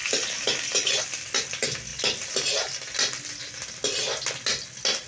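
Steel ladle scraping and clinking against an iron kadhai, in irregular strokes about three a second, as sliced onions are stirred and fried in a little hot oil. The oil sizzles steadily underneath.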